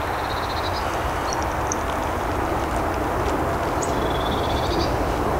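Steady, faint outdoor background noise with faint bird chirps and short high trills, one about half a second in and a longer one around four to five seconds in.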